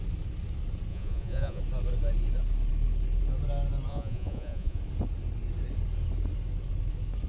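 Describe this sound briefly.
Engine and road noise inside the cab of a moving Mahindra Bolero pickup.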